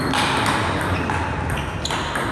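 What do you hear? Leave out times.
Table tennis rallies: a plastic table tennis ball clicking back and forth off rackets and table in quick exchanges, in several bursts with short pauses between points. Short high squeaks, from the players' shoes on the hall floor, come in among the strikes.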